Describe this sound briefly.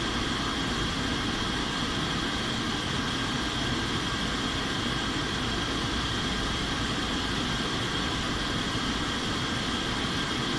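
Steady interior noise of an aircraft in descent, heard inside the flight deck: an even rush of airflow and engine rumble with two steady high-pitched whining tones over it, unchanging throughout.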